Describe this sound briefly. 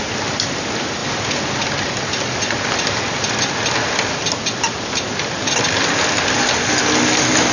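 HO-scale model train rolling along the layout track: light, irregular clicking of the wheels over the rail joints with a thin rolling hiss.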